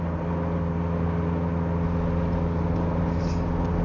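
A car engine running at a steady speed as the car drives along: an even, low drone with no change in pitch.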